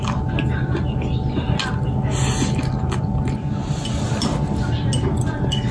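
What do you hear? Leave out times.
Close-miked eating sounds: chewing of spicy bibim-myeon noodles and grilled pork belly, with scattered light clicks of chopsticks against the bowl, over a faint steady hum.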